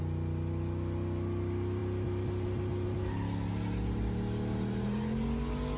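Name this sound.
car engine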